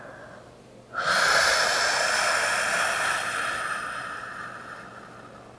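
A woman's long, audible breath, close to the microphone. It starts suddenly about a second in as a soft hiss and fades out over about four seconds.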